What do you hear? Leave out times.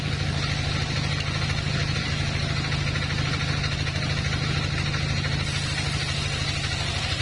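Band sawmill running steadily, its vertical band-saw blade cutting lengthwise through a large waterlogged teak log: a constant motor hum with an even sawing noise above it.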